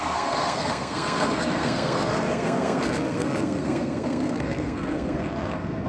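Display aircraft flying low past, a loud engine roar whose pitch falls as it goes by.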